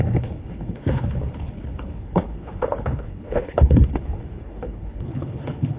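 Thick slices of peeled potato being set by hand into a metal pot with a little water in the bottom: scattered soft thunks and knocks against the pot, at irregular intervals.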